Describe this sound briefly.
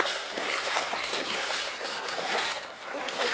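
A person in chest waders wading through shallow water, each step sloshing and swishing through the water and grass in an uneven run of splashes.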